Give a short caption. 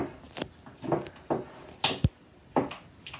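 Boiled elephant foot yam being mashed with gram flour in a glass bowl.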